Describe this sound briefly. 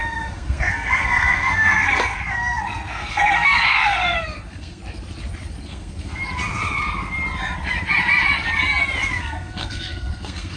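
Chickens calling in repeated bursts, clucking and crowing, over a steady low hum.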